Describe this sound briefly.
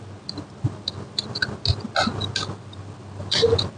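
Screwdriver tightening the mounting screws of an in-wall Wi-Fi router's plastic faceplate.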